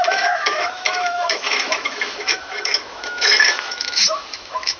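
Light metallic clicks and clinks from the steel washers and studs of a homemade collet-style wood-lathe chuck being handled and taken apart, with a short scraping rustle about three and a half seconds in.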